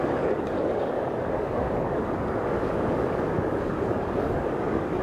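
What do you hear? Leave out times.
Surf breaking against a rocky shore.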